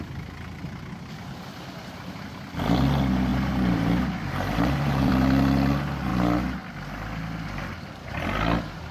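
Toyota Land Cruiser pickup's engine pulling through deep mud: running steadily, then revved hard from about two and a half seconds in for several seconds with the pitch rising and falling, easing off, and a short burst of revs near the end.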